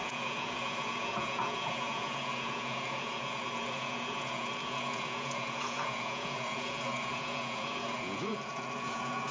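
KitchenAid stand mixer running steadily at an even pitch, driving its meat grinder attachment as pork and chicken are fed through and ground.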